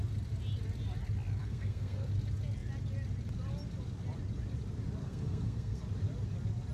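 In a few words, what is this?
car engine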